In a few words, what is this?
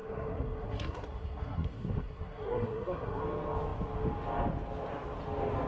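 engine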